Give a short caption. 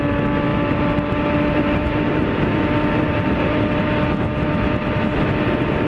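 Motorcycle engine running at a steady cruising speed, a constant drone whose pitch does not change, under heavy wind and road rush.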